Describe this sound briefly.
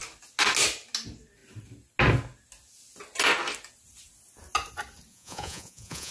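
Kitchen handling noises: a run of separate clunks and clatters as dishes are taken from a cabinet and bottles and jars are pulled from a refrigerator door shelf, with short quiet gaps between.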